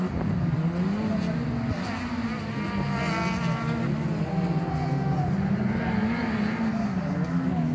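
Engines of small race cars racing on a dirt circuit, revving up and down so the pitch rises and falls over and over with throttle and gear changes, one engine briefly screaming higher about three seconds in.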